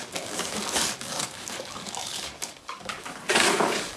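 Wrapping paper rustling and crinkling in irregular bursts as a present is unwrapped, with a louder burst of crumpling near the end.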